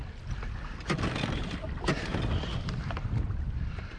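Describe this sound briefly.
Wind buffeting the microphone over a low rumble, with water lapping against an inflatable boat and a few sharp knocks.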